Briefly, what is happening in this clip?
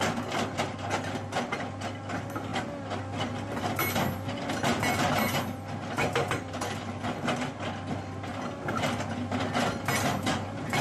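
Hydraulic rock breaker on an excavator hammering its chisel into rock in a fast, continuous run of blows, pausing briefly a few times, over the excavator's engine running steadily underneath.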